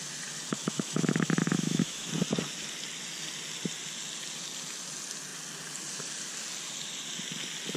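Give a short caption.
Spinning fishing reel: a few sharp clicks.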